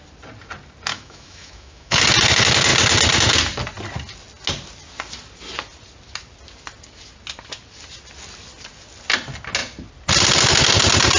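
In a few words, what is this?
impact wrench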